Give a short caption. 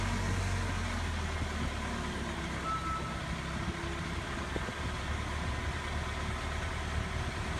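Vehicle engine running.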